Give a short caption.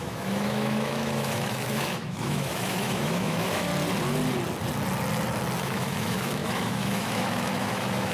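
Several full-size demolition derby cars' engines revving up and down as they drive through mud, with a few sharp knocks of cars hitting each other.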